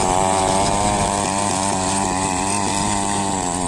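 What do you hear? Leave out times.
Small petrol engine of a walk-behind power weeder running under load as its rotary tines churn the soil, its speed wavering up and down.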